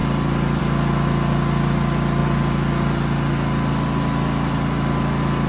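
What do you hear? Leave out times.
Genmax GM9000iED inverter generator running at a steady speed, an even engine hum with a constant tone over it.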